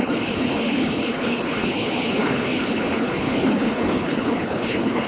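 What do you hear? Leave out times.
Canadian National double-stack container freight train passing close below: a steady rumble of steel wheels running on the rails.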